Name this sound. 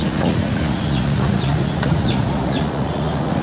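brake disc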